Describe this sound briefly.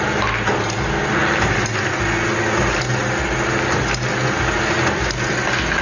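Building-block marble run machine running: small plastic balls clicking and clattering through plastic track and lift parts in a steady stream of small clicks, over a steady low hum.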